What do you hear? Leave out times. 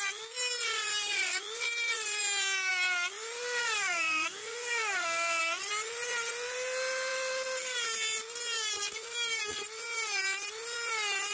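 Handheld mini grinder (rotary tool) running as it grinds into a coconut shell.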